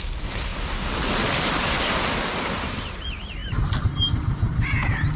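Wind rushing over the microphone. From about three and a half seconds in, a motorcycle engine starts running with a low, fast, even pulse. Short bird calls sound over it, with a crow cawing near the end.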